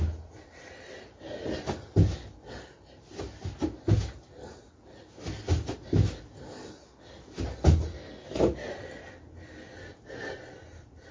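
A man's heavy breathing during a bodyweight workout of jumping jacks, kick-outs into a plank and squats, with his feet thudding on the floor at uneven intervals, roughly every one to two seconds.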